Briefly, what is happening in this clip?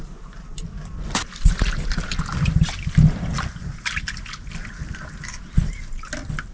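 Water sloshing and dripping amid irregular knocks and clicks of handling.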